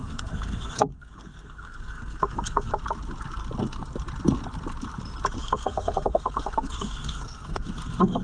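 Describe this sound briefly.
Underwater sound from a submerged action camera: a steady low rumble with scattered sharp clicks and crackles, including quick runs of rapid clicks.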